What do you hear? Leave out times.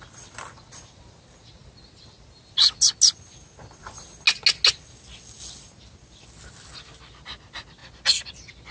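A dog yapping in short, high yaps.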